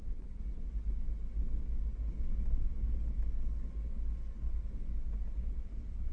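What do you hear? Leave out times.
Four-wheel-drive vehicle's engine and drivetrain running at low speed over a rough dirt trail, a steady low rumble.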